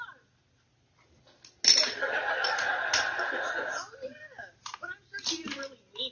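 A person's voice, indistinct, with a loud breathy burst starting about two seconds in and lasting about two seconds.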